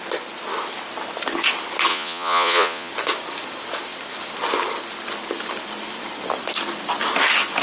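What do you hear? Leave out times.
Close-up eating.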